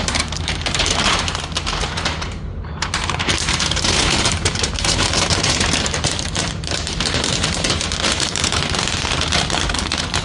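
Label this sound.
plastic film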